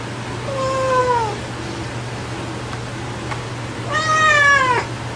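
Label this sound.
cat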